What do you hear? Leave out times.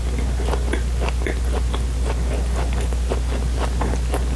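Close-miked chewing of pão de queijo, a chewy cheese bread: irregular soft wet mouth clicks and smacks, with a steady low hum underneath.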